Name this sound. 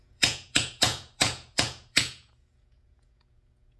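hammer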